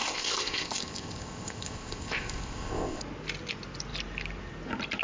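Milky matcha drink poured from a bottle into a glass jar: a splashy pour loudest in the first second, then quieter, with a few light clicks of bottle and glass.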